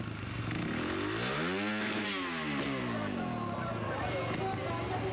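Trials motorcycle engine running at idle, blipped once about one and a half seconds in so its pitch rises and falls back within a second or two, as the rider readies the bike at the foot of an obstacle.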